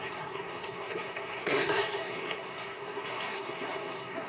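A single sharp metal clank against a cooking pan about one and a half seconds in, over the faint steady simmer and stirring of a thick gravy.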